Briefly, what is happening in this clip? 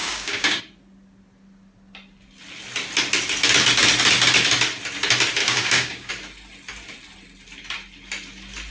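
Rapid metallic clattering and clicking from a homemade aluminium linkage mechanism with magnets that drives a bicycle's rear wheel.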